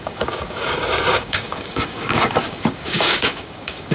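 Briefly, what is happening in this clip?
Rotary cutter rolling through two layers of lining fabric on a cutting mat.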